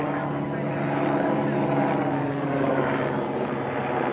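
The small electric motor and propeller of a PowerUp 4.0 paper airplane buzzing with a steady pitch. The buzz starts abruptly and stays strong as the plane flies.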